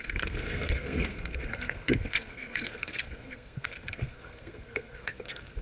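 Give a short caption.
Honeybees buzzing over an open hive, with a string of sharp clicks and knocks from a hive tool working the wooden frames.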